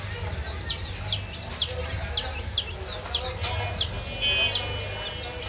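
Baby chicks peeping: a steady run of short, high, falling cheeps, about two a second, over a low steady hum.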